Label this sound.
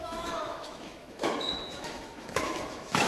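badminton racket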